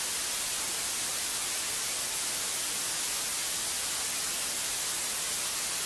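Analog television static: a steady hiss, strongest in the treble.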